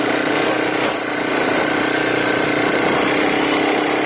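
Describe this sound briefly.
Yamaha TW200 dual-sport's air-cooled single-cylinder four-stroke engine running under load up a dirt trail, its pitch rising and falling with the throttle.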